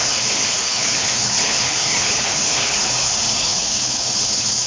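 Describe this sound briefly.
Automatic TIG welding arc on an aluminum tank's circular seam, burning with a steady buzzing hiss.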